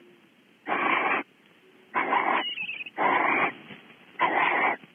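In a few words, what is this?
barn owl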